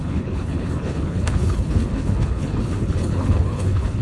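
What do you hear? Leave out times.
Inside the cabin of an Airbus A321 landing.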